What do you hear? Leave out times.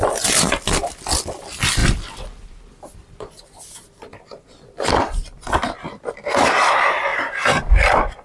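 Plastic shrink wrap being torn and crinkled off a cardboard board-game box, in irregular bursts of tearing and rustling with short pauses between, along with the box being handled.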